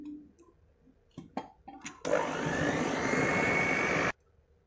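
Electric hand mixer whisking eggs and sugar in a glass bowl for sponge-cake batter. Its motor runs for about two seconds with a whine that rises in pitch as it speeds up, then cuts off suddenly. A few short clicks come just before it starts.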